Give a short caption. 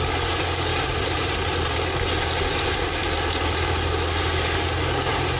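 Steady buzzing of a swarm of hornets (ong vò vẽ) pouring out of their nest, where it has been disturbed at the spot of the offerings.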